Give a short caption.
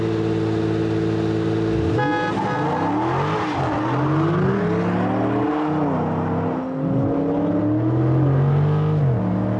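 Two cars, a Dodge Charger Scat Pack and an Infiniti Q50 Red Sport, racing, heard from inside one of them.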